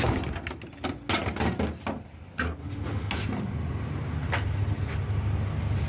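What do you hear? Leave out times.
Hands working on a car's trunk lid latch and trim.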